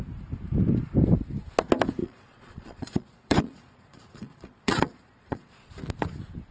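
Rustling and handling noise close to the microphone from the handler's clothing and movements, with about half a dozen sharp clicks and knocks.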